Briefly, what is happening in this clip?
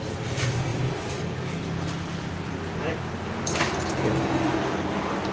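Two sharp metallic clicks of small hand tools being handled on a hard floor.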